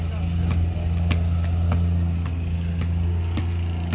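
A basketball dribbled on an asphalt driveway: six sharp bounces about 0.6 s apart, over a steady low hum.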